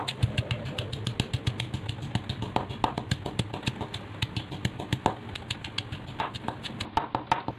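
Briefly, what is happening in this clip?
Stone pestle pounding fresh and dried chillies, garlic, shallots and turmeric in a stone mortar for southern Thai sour curry (gaeng som) paste.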